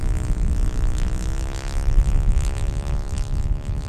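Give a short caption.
Small radio-controlled model airplane engines running steadily and flying past, their pitch dipping and rising again as a plane passes.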